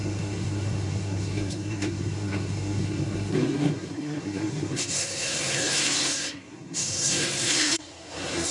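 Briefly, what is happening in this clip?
Belt grinder running, its abrasive belt grinding a steel knife blank: a steady motor hum under a harsh grinding hiss.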